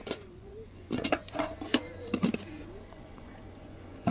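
Knocks and clinks of tea things and a plastic water jerrycan being handled, the sharpest knock near the end, over a faint wavering whistle-like tone.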